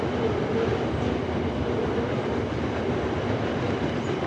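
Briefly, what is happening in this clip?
A Qube steel freight train rolling past, a steady rumble of steel wheels on the rails with a few faint clicks over the joints, slowly getting quieter.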